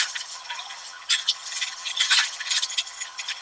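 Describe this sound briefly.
Irregular light clicks and clinks of wire connectors and metal parts being handled on a furnace blower assembly as its control-board wiring is worked on.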